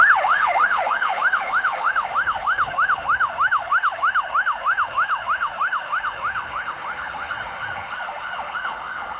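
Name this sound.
ambulance siren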